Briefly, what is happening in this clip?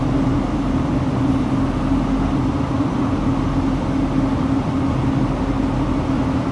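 Tram running along its track: a steady motor hum over the rumble of wheels on rails.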